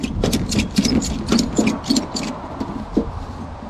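A string of irregular sharp clicks and light knocks, about three a second, over a low rumble: hands-on handling noise.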